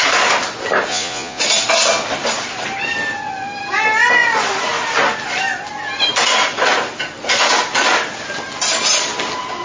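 Several kittens mewing in high, wavering calls, with repeated sharp metallic clinks and clatter from a tin can being handled.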